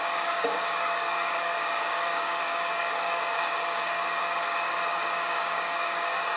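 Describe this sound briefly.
Electric heat gun running steadily with an even blowing whir, used to soften the wax potting of an old capacitor block.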